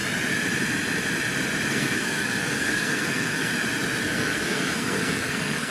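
Bengal flare burning with a steady hissing rush, starting to die down at the very end.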